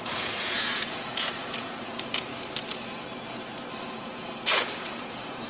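Packing tape pulled off its roll in short screeching bursts, one lasting about a second near the start and a shorter one about four and a half seconds in, as foam padding is taped around a transformer cabinet. Under it runs a steady low factory hum.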